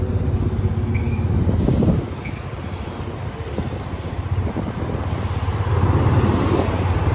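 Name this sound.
rooster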